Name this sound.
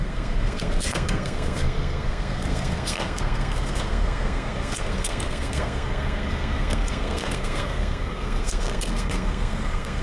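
book pages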